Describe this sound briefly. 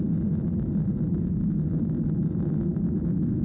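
Steady deep rumble of a Boeing 737-800's CFM56-7B engines and rushing air, heard inside the cabin from a window seat while the airliner descends on approach to landing.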